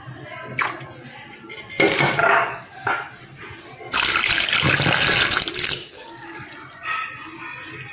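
Water poured from a small glass into a glass blender jar of papaya and yogurt, a steady splashing pour lasting about two seconds, about halfway in. A few brief handling knocks come before it.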